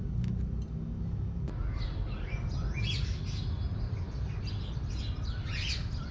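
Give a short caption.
A table knife cutting through crisp toast on a plate, with a few sharp crackles and clicks, over a low steady rumble.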